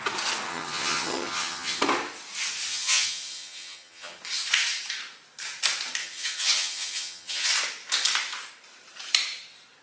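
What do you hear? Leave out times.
Irregular rustling and crinkling of cardboard and plastic food packets, with small knocks and clatters as groceries are lifted out of a cardboard delivery box and stacked on kitchen cupboard shelves.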